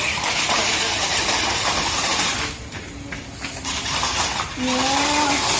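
Small electric motor of a toy RC rock crawler whirring steadily, cutting out for about two seconds in the middle, then running again.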